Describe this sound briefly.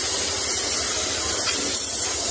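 Gravity-feed compressed-air spray gun hissing as it sprays paint.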